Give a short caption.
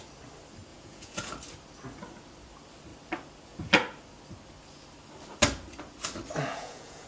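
Kitchen knife knocking on a wooden cutting board as garlic cloves are cut.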